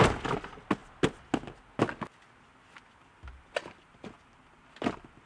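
A run of sharp knocks and thumps as a long cardboard shipping box and small items are set down on a wooden table. There are about six in the first two seconds, then a few lighter clicks, and one more thump about five seconds in.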